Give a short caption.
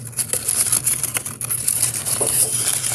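Sheets of origami paper rustling and crinkling in the hands as a folded paper model is shaped and collapsed, coming in stretches of crisp crackling with short lulls between them.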